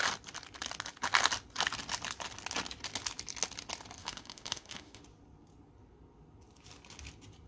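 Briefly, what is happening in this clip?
Plastic film wrapper of a processed cheese slice crinkling as it is peeled off by hand.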